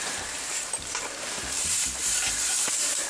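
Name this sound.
rustling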